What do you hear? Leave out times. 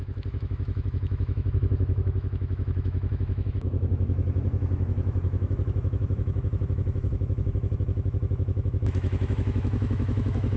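Yamaha MT-25/MT-03 parallel-twin engine idling steadily.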